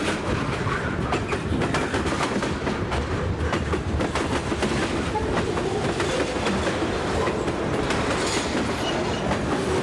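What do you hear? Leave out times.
Freight cars (gondolas and covered hoppers) rolling past close by: a steady, loud rumble of steel wheels on rail, with frequent clicks and knocks as the wheels pass over the rail joints.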